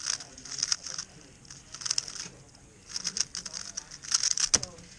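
A Mystic WRM 2021 3x3 speed cube being turned fast during a speedsolve: about five quick bursts of clicky, clattering turns with short pauses between them.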